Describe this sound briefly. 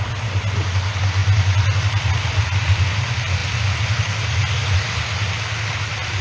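OO gauge model train running on the layout's track.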